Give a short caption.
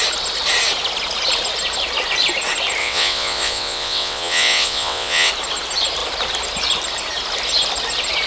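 Small wild birds chirping and singing in a continuous woodland chorus of high, quick chirps.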